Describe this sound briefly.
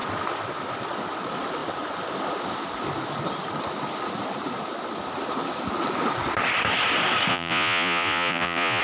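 A shallow, rocky jungle stream rushing steadily as people wade through it, with a thin steady high tone over the water.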